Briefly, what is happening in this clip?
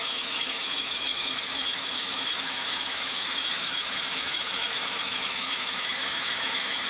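Large vertical band saw running steadily with a high whine, its blade cutting lengthwise through a log slab as it is pushed through.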